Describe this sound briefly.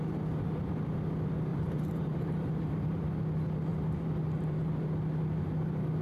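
Steady cabin noise of an Airbus A319 in flight, heard from a window seat over the wing: a constant low drone from the turbofan engines with airflow hiss, unchanging throughout.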